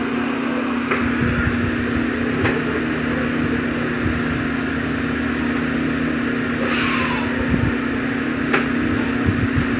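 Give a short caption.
Electric fan running with a steady hum and whir, with a few faint light ticks over it.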